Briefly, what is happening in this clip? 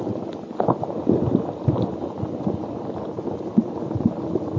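A textured ball rubbed and brushed against the phone camera and its microphone: a dense, muffled crackling scratch with scattered sharp clicks.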